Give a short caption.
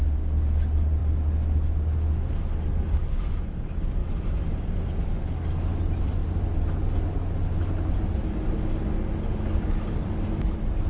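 Steady low rumble of a moving coach bus, its engine and road noise heard from inside the passenger cabin.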